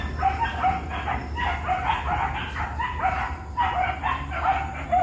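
A pack of Indonesian village dogs baying on a wild boar chase: a rapid, unbroken run of short yelping barks, about four a second, faint.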